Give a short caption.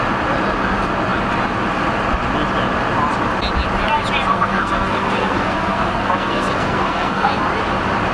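Steady hum of idling vehicle engines under indistinct voices of rescuers talking, with a few faint clicks and knocks of equipment later on.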